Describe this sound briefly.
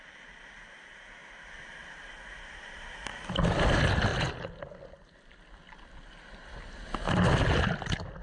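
Shallow ocean surf washing over a camera held at the waterline: about six loud rushing splashes as waves break over it, with the steady hiss of foam between them.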